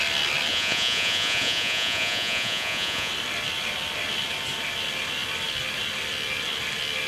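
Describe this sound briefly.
K'NEX ball-machine lift running: its motor whirs steadily while the plastic gear train turns and meshes, giving a fast ratcheting texture.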